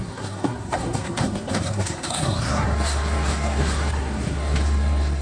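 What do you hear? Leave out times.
Automatic armature assembly machine for fitting rotor-shaft insulation sheaths and commutators, running: pneumatic cylinders and fixtures clack and click over and over above a steady low machine hum.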